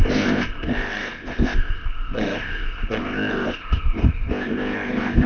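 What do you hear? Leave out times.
Yamaha YZ125 single-cylinder two-stroke dirt bike engine revving up and down over and over as the throttle is worked along a rough trail.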